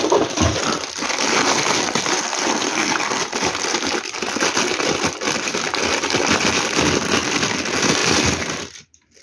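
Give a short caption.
Packaging rustling and crinkling as hands rummage in a cardboard box among plastic-wrapped parts.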